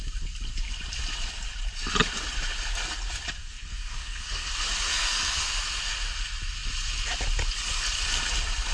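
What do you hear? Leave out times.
Gentle sea waves washing in and out over a GoPro in its waterproof housing at the water's edge.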